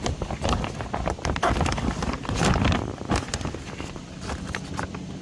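Clear plastic sheeting crinkling and rustling as it is handled, with scattered clicks and taps; the loudest, busiest stretch is in the first three and a half seconds, then it thins to a few faint ticks.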